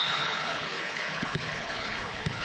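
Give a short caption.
Busy indoor volleyball hall: a steady din of many voices echoing in a very large room.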